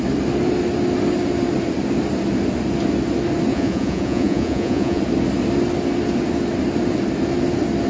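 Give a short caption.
JCB backhoe loader's diesel engine running steadily under working load as the backhoe arm digs through landslide soil, a constant drone with a steady hum.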